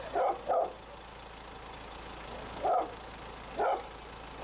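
A dog barking: two quick barks, then two single barks about a second apart, over the steady low running of a Caterpillar backhoe loader's idling engine.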